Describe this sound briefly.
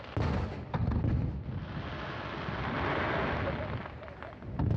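Aerial firework shells going off in a display.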